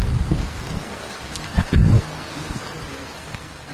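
A few low thumps and rumbles over a steady hiss, the loudest a quick pair of thuds about two seconds in.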